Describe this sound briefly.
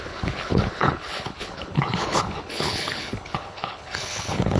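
Two-month-old poodle puppy, its teeth just coming in, gnawing and crunching on a chicken foot: scattered small crunches and clicks.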